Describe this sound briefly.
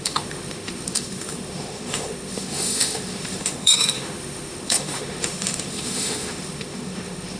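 A person eating milk-soaked cinnamon-toast-style cereal from a bowl with a spoon: scattered sharp clinks of the metal spoon against the bowl and bouts of chewing and crunching, over a faint steady hum.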